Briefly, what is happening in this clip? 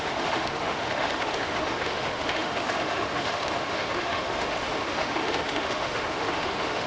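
Vegetable stir-fry in a thickened sauce sizzling and bubbling steadily in a nonstick skillet on an electric stovetop, a fine even crackle.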